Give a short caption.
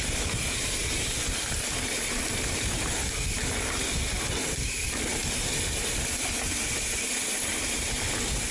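Wind rushing over the microphone while an Ibis Ripley 29er mountain bike rattles over rough trail, with scattered knocks from the bike.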